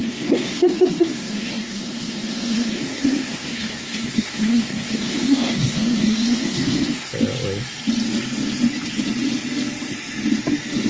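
Kitchen faucet running steadily, its stream pouring into the garbage-disposal drain of the sink. A few brief, louder sounds stand out over the running water about half a second in.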